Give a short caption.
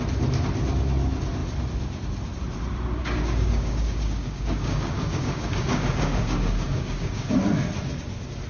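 Oil pastel rubbed back and forth on brown paper: a steady, rough scrubbing that rises and falls in loudness, over a low hum.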